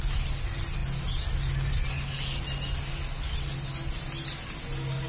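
Steady low outdoor hum with two short, high bird chirps, about half a second in and about three and a half seconds in.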